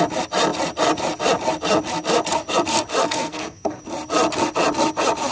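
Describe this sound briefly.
Hand saw cutting through a bamboo pole: quick back-and-forth strokes of the toothed blade rasping through the wood, kept up steadily with a few brief pauses.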